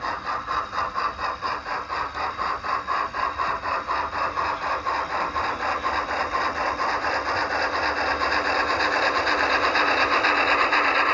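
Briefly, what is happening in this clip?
Model train running on a layout.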